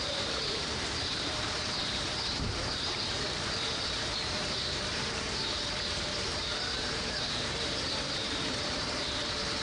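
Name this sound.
ambience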